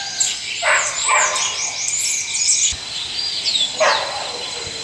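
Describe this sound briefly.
Several wild birds chirping and calling: many quick, high chirps throughout.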